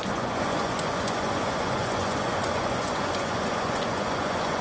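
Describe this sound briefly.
Steady rain.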